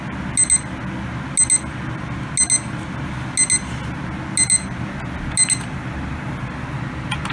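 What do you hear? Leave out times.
Sony Dream Machine ICF-C1iPMK2 clock radio's alarm sounding in buzzer mode.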